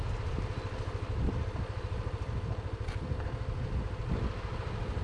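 Small motorbike engine running steadily while riding, with wind rumbling on the microphone.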